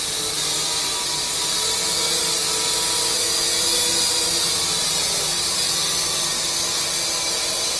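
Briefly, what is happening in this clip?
Small electric motors and propellers of an AVATAR YD-711 toy quadcopter whining.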